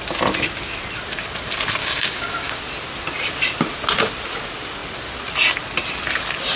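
Metal ladle clinking and scraping against a large cooking pot while stirring rice porridge: a few scattered knocks, the loudest a little over three and a half seconds in.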